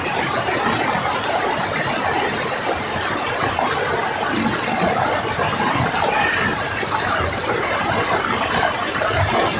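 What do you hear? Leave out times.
A small rocky stream running and splashing over stones, a steady even wash of water noise.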